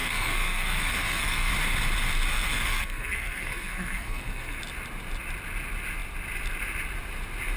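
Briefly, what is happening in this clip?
Rushing wind on the microphone and rolling noise of a land yacht sailing fast across a dry lakebed.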